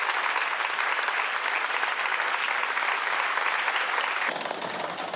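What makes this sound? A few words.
crowd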